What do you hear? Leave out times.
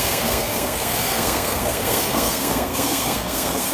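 E217-series 15-car electric commuter train passing close by: a steady wheel-on-rail rumble with rapid clickety-clack over the rail joints.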